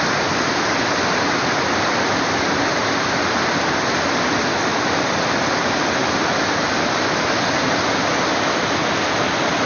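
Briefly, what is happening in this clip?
Floodwater from a full reservoir spilling over its rocky overflow spillway, churning in white rapids into the river below. It gives a steady, loud rushing sound throughout.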